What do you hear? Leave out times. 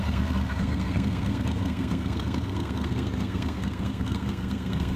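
Shelby Cobra replica's 410 Windsor V8 running through its side-exit exhaust pipes.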